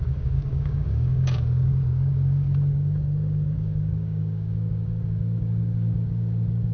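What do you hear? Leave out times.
Car engine running while driving, heard from inside the cabin.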